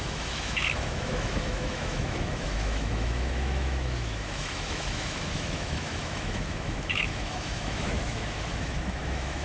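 Wind rumbling on the camcorder microphone over a steady waterfront background, with a stronger gust about two and a half seconds in that eases off a couple of seconds later.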